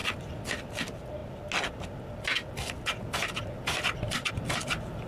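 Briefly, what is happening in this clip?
Knife slicing chayote into strips on a plastic cutting board.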